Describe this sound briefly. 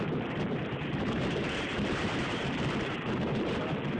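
Stadium crowd noise, a loud steady roar that overloads the phone's microphone into a rushing, wind-like noise.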